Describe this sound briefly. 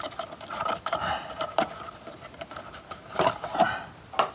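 Hands handling an oil filter and rag: scattered light clicks, taps and rustles.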